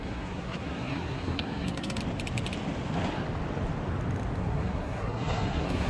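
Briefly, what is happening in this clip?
Wind buffeting the microphone over steady surf wash.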